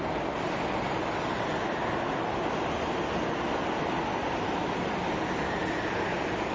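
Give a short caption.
Several go-kart engines running together around an indoor track, a continuous drone that echoes in the large hall, with the engine note rising and falling as the karts accelerate and brake through the corners.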